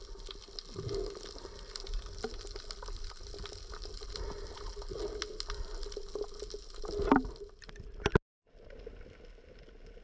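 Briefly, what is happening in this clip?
Underwater sound picked up by a diving camera: a steady rush of water and bubbling with a dense crackle of tiny clicks.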